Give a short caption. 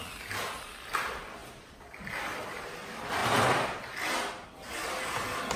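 Irregular strokes and knocks on wood.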